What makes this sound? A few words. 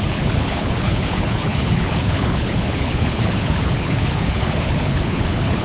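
river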